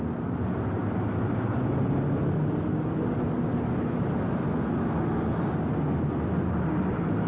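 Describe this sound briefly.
Steady rumble of street traffic, with vehicle engines running.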